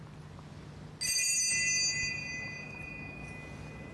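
A small altar bell struck once, a little over a second in. It rings out high and bright with several tones and fades away over two to three seconds.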